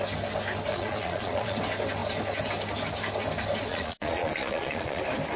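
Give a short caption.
Sterke Arm metal shaper running, its ram stroking back and forth as the tool cuts steel angle iron, over a steady motor hum with a fine ticking of the cut. It runs at a faster stroke speed with a newly swapped tool.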